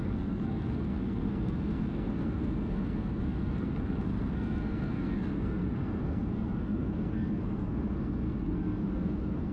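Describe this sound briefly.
Boeing 737-800 jet engines and airflow heard from inside the cabin.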